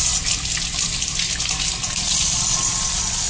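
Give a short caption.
Water from a tap pouring in a stream into a stainless steel bowl.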